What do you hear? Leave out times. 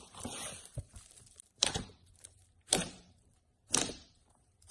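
Foamy slime with small beads mixed in, pressed and squeezed by hand, crackling and crunching continuously.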